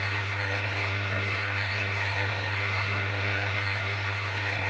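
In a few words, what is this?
milling machine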